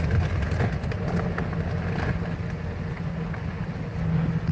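Car engine running at low speed, a steady low hum heard from inside the cabin, with one sharp click near the end.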